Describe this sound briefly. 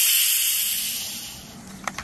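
Electric pressure cooker venting steam through its release valve with a steady hiss after cooking, a quick pressure release.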